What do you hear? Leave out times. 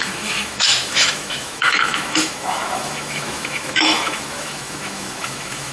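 Steel hand tools and engine parts clinking and knocking as they are handled on a workbench: a socket bar and wrench on an opened motorcycle engine, a string of separate sharp metal clinks.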